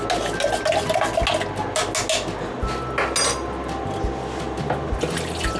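Clinks and knocks of a cup being handled over a dishwasher's open drain sump, with some liquid sloshing. The knocks come thick for about three and a half seconds, then thin out.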